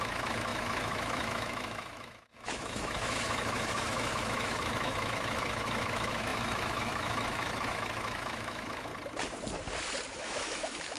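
Truck engine sound running steadily. It breaks off abruptly about two seconds in, resumes at once, and changes abruptly again about nine seconds in.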